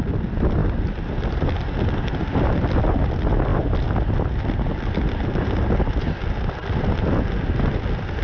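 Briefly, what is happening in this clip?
Steady wind noise buffeting the microphone of a bike-mounted camera on a road bike racing at about 26 mph, with a few brief clicks scattered through it.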